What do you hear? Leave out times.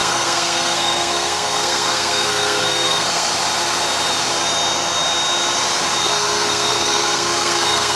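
12-amp Hoover High Performance vacuum cleaner running steadily while vacuuming carpet: a constant rush of air with a steady motor whine, swelling and easing slightly as it is pushed back and forth.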